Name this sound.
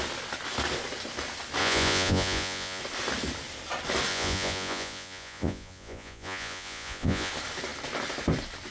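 knocks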